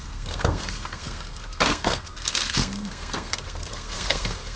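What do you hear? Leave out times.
Trash being rummaged by hand in a dumpster: plastic bags, cardboard boxes and packaged goods rustling and crinkling, with irregular knocks and clatters of hard items being moved.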